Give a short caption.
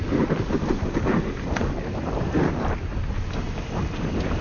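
Mountain bike descending a rough singletrack at speed: wind buffeting the microphone over the rumble of tyres on dirt and stones, with frequent knocks and rattles from the bike.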